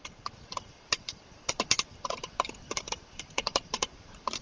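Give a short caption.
Typing on a computer keyboard.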